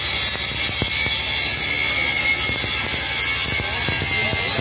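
Electric arc welding: the welding arc gives a steady, dense crackling hiss as a bead is laid on a welding test plate.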